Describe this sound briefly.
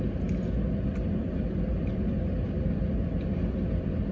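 Steady low rumble inside a parked car's cabin, typical of the engine idling, with a few faint mouth clicks from someone chewing a sandwich.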